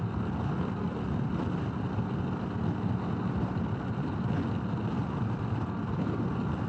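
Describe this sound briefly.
Honda Rebel 1100's parallel-twin engine running steadily at highway speed, mixed with wind rush and road noise as heard from the rider's seat.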